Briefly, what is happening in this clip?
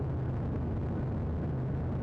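Jet airliner's engines at climb power and rushing air heard from inside the passenger cabin during climb-out after takeoff: a loud, steady drone with a strong low hum and a faint thin tone above it.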